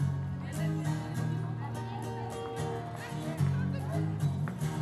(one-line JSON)
{"title": "St. Mary's Butts, Reading, UK - Busker and bell", "date": "2011-05-21 15:59:00", "description": "This is the sound of a busker playing slide guitar with a cigarette lighter used as a sort of slide. You can also hear the bell of St. Mary's Church letting us know it's 4pm. Recorded with Naiant X-X omni directional microphones.", "latitude": "51.45", "longitude": "-0.97", "altitude": "48", "timezone": "Europe/London"}